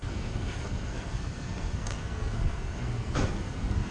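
Wind buffeting a handheld camera's microphone outdoors: a steady low rumbling rush that starts suddenly just after the start, with a couple of brief knocks partway through.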